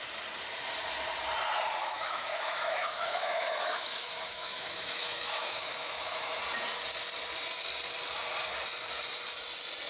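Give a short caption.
A garden hose jet sprays water onto an amplifier's circuit board and metal chassis, making a steady hiss and spatter as it rinses off river mud.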